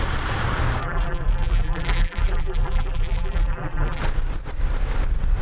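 Vintage tractor engine running steadily at a ploughing match, a continuous low rumble.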